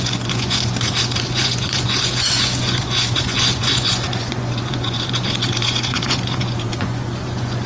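Fingertips scratching and rubbing the nubbed surface of a soft green face-scrubber pad held close to the microphone. The result is a dense run of fine, crackly scratches that thins out in the second half.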